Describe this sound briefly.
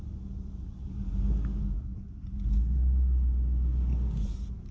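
A motor vehicle engine rumbling low and steady, heard from inside a car's cabin.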